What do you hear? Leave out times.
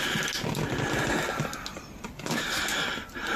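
A squeeze bottle of Slime tire sealant being pressed, forcing sealant and air through a plastic fill tube into a garden cart inner tube's valve stem. It gives faint, irregular wet squelches and hisses with a few small clicks.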